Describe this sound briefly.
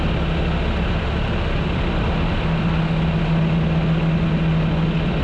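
A vehicle engine running steadily under a wash of noise.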